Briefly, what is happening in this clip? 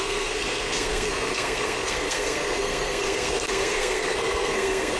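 Stepper motor of a chain-and-sprocket CNC-converted X2 mini mill driving an axis as the machine homes.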